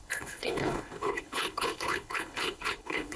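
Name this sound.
propeller nut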